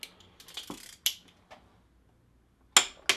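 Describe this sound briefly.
Ratchet wrench clicking as tight crankcase bolts are undone.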